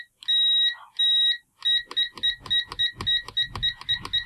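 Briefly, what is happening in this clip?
Continuity-test beeper of a Venlab VM-200M multimeter as the probes are touched on and off a component: three longer beeps.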